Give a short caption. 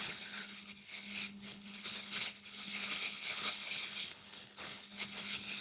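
A power tool working on metal.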